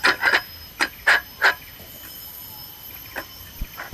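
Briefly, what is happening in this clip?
Steady high-pitched drone of forest insects, with many short, irregular knocks and rustles of things being handled close by.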